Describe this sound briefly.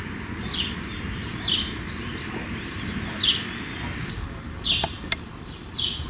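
A bird calling over and over.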